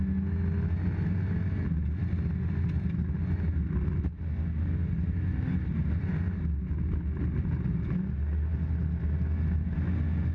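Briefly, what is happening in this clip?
Toyota Corolla GT rally car's engine heard from inside the cabin, driven hard and revving up and down through the gears on a snowy special stage, with tyre and road noise.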